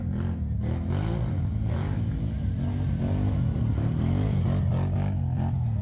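ATV engine running hard, its revs rising and falling again and again.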